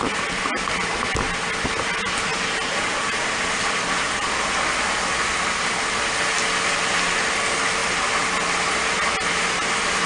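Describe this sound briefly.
Scattered small clicks and taps of spice jars, bottles and lids being handled on a table, over a steady background hiss with a faint hum.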